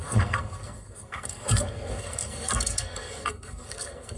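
Metal handling noises as a combination gas valve is positioned and fitted onto a boiler's gas pipe: a few sharp metallic clicks and light knocks, each with a low thud.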